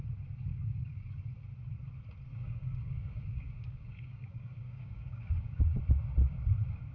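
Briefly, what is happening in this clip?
Muffled underwater sound of pool water moving and knocking against a submerged camera.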